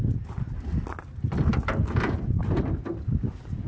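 Footsteps crunching on gravel as several people walk up to the car, with the hood being unlatched and lifted, amid irregular knocks and low rumble.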